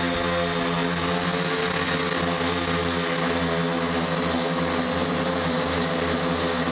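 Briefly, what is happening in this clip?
Octocopter's eight electric motors and propellers running in flight, heard close up from on board: a steady, loud buzzing hum that wavers slightly in pitch.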